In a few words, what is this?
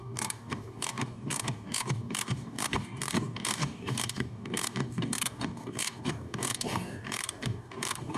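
ratchet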